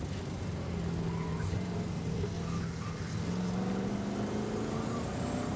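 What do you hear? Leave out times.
Race car's GM LS 5.3-litre V8 (LM7) at full race pace, its pitch climbing under acceleration, dropping and climbing again, heard under heavy wind rushing over a roof-mounted microphone.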